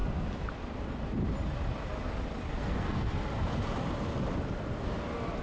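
Wind rush and road noise picked up by a camera on a moving bicycle, with city traffic around it: a steady low rumble with a brief thump about one and a half seconds in.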